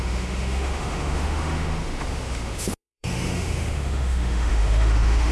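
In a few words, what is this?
vehicle engine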